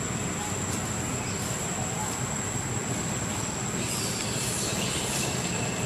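Steady high-pitched insect drone over an even outdoor hiss, with a short spell of rustling about three and a half seconds in.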